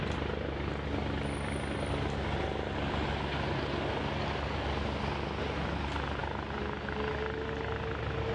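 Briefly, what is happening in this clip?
Jet engines of an Air Canada Airbus A330 as it rolls along the runway: a loud, steady engine noise with a low hum underneath.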